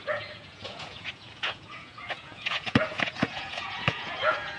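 Basketball dribbled on a concrete street: three sharp bounces in the second half, two close together, then a third near the end.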